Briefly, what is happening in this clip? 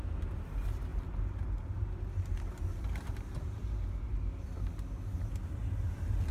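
Mercedes-Benz engine and road rumble heard from inside the cabin while driving, with a faint whine that drifts up and down in pitch. The owner takes the whine for the power steering and self-leveling suspension pump, because a new genuine Mercedes belt tensioner has not cured it.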